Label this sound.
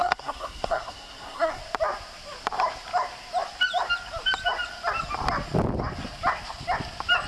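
dog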